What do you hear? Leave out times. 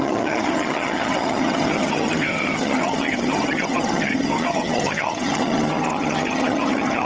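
Mil Mi-24 Hind attack helicopter flying past, its twin Isotov TV3-117 turboshaft engines and five-blade main rotor running with a fast steady beat of the blades.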